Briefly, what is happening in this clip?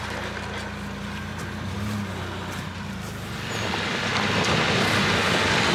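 SUV engines (a Dacia Duster and a Land Rover Discovery) working up a steep, snowy slope on rear snow chains, with chains and tyres scrabbling over the ground. The sound grows louder through the clip.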